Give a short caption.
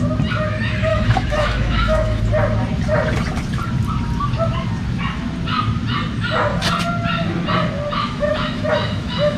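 Small puppy whimpering and yipping while being bathed in a bucket of water.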